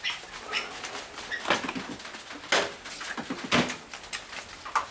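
Footsteps on a paved floor: a few sharp taps about a second apart, the last one the loudest.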